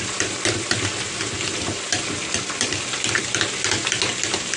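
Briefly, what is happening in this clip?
A metal fork stirring thick mayonnaise sauce in a ceramic bowl.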